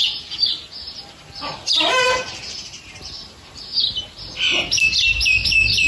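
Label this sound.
chicken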